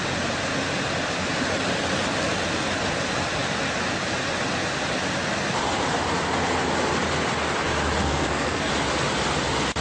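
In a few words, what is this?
water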